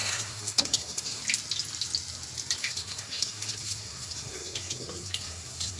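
Pakoras deep-frying in hot oil in a small karahi, with irregular crackling and popping over a low steady hum.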